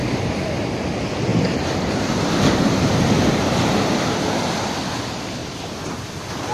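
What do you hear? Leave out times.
Sea surf: shallow waves washing in over the sand in a continuous hiss of foam.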